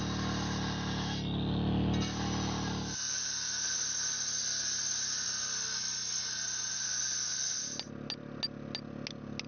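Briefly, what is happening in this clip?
A power-tool motor runs steadily.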